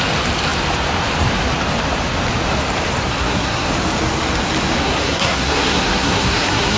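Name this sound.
traffic noise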